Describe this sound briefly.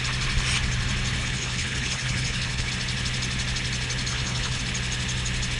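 Gyroplane's pusher engine and propeller droning steadily in cruise flight.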